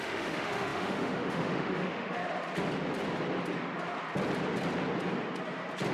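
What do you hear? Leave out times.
Handball bouncing and slapping on a wooden sports-hall floor as players dribble and pass, over the steady noise and shouting of the crowd in the hall.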